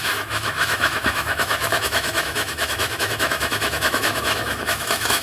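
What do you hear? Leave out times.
Shaving brush working shaving-soap lather.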